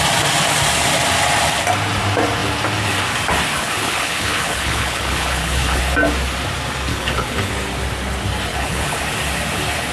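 Wet spice paste frying in hot oil in an aluminium kadhai: a steady sizzle, loudest as the paste goes in at the start, while it is stirred with a wooden spoon. A few sharp knocks of the spoon against the pan, the clearest about five and a half seconds in.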